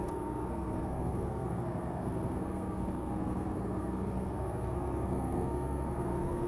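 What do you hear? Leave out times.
Inside a 2009 New Flyer DE40LF diesel-electric hybrid bus cruising at highway speed: steady drone of its Cummins ISL diesel and Allison EP 40 hybrid drive over tyre and road noise.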